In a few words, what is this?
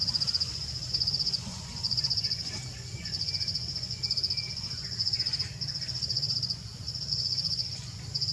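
insects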